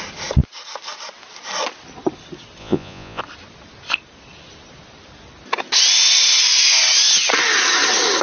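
A few sharp knocks and clicks, then an electric drill starts about five and a half seconds in, boring a hole through the steel tang of a sword blade set in its wooden handle. It runs steadily for about two and a half seconds, and its pitch drops as it slows and stops near the end.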